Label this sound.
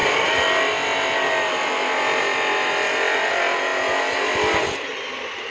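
chop saw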